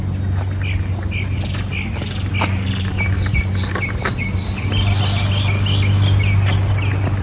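Small birds chirping, many short high chirps in quick succession, over a steady low hum with a few sharp clicks.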